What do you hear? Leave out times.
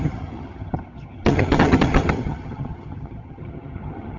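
Aerial fireworks shells bursting.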